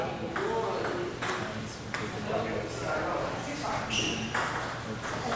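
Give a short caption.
Table tennis rally: the celluloid ball clicking sharply back and forth off the paddles and the table in a quick, irregular run of hits.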